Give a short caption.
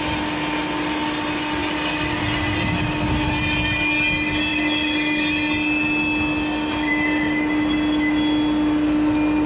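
Train pushing a railway snow spreader through deep snow: a steady loud rush of snow and running machinery with one unbroken drone underneath.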